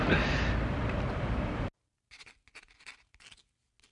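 A steady loud rushing noise cuts off suddenly about two seconds in. It is followed by a string of faint, short scratching strokes, like a marker writing, as handwritten title lettering is drawn on.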